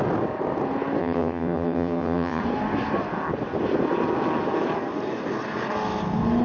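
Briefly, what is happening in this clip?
Bilcross race cars lapping the track, their engines revving up and dropping back as the drivers shift and lift for corners, more than one engine heard at once.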